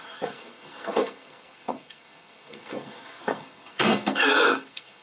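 Mirrored bathroom medicine cabinet being handled with a few soft knocks, then its door shut with one sharp bang about four seconds in, followed by a brief noisy tail.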